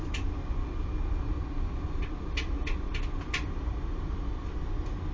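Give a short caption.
Circulation pump on a Laddomat 21 wood-boiler charging unit running with a steady low hum and rumble.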